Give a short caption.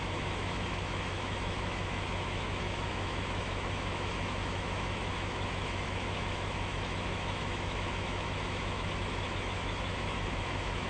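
Diesel train engine idling with a steady low hum while the train stands still.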